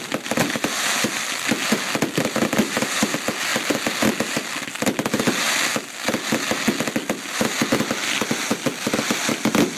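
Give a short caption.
Fireworks display finale: a continuous barrage of rapid, overlapping bangs and pops from aerial shells bursting one after another.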